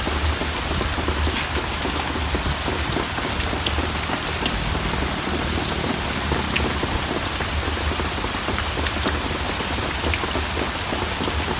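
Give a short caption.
Heavy rain falling steadily: an even hiss of rain with scattered sharp ticks of single drops striking close by.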